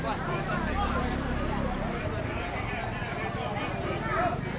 Ln., Sec., Xi’an St., Beitou Dist., Taipei City - Traditional markets